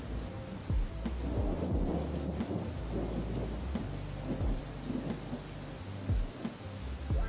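Steady heavy rain with thunder rumbling through the middle, and a few short low thuds.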